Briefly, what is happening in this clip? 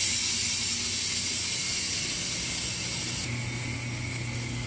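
Parts washer running with a transmission case inside: a steady hiss of spraying and churning water over a steady motor hum.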